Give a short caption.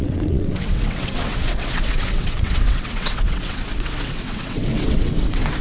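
Strong gusting wind blowing over the microphone as a loud, deep rumble that swells and eases, with rain falling.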